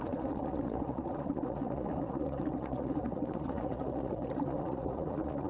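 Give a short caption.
Water swirling down a sink drain in a whirlpool vortex.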